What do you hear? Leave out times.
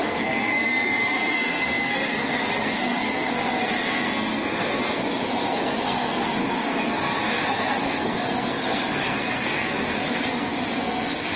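Intermodal freight train of double-stack container cars rolling past at steady speed with a continuous rumble of wheels on rail. Steel wheels squeal over it with thin, high, steady tones that fade in and out.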